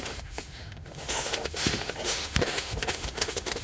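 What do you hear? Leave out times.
Irregular rustling and scraping with scattered sharp clicks: grass and a plastic toy dinosaur being handled and rubbed close to the microphone.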